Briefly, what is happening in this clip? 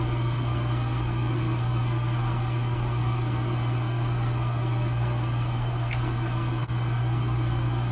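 Bench polishing motor running with a steady low hum while the inside of a ring is buffed with tripoli on a felt tapered inside-ring buff.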